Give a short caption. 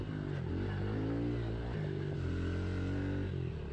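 Honda CRF110 pit bike's small single-cylinder four-stroke engine running under load from on board the bike, its pitch rising and falling several times as the throttle is opened and rolled off along the dirt track.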